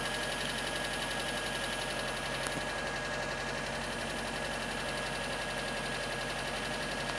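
An engine idling steadily: a constant drone with a thin high whine held over it, and a faint click about two and a half seconds in.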